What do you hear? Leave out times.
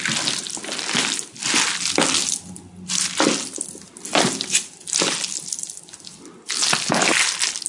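Jumbo bowl of spicy bibimbap being mixed: irregular wet squishing and scraping as the rice, vegetables and crushed fried egg are worked together.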